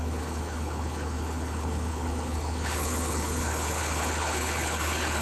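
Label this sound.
torch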